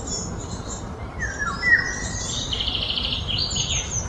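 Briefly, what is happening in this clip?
Outdoor wildlife calls.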